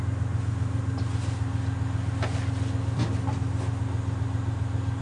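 Diesel-electric locomotive, an Amtrak GE B32-8WH, running steadily with the train standing: a constant low drone. A couple of faint knocks come about halfway through.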